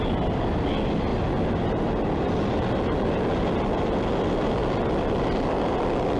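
Steady loud rumble of a New York City subway train running on the track at speed.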